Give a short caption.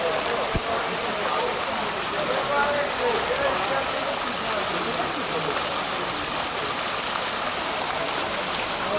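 Water from a stone fountain splashing over its rocks into the basin, a steady rush that grows gradually louder, with people's voices chattering around it.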